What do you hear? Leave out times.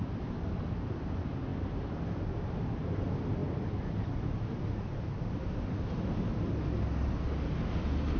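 Steady city street noise in the rain.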